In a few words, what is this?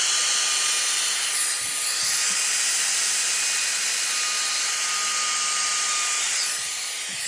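router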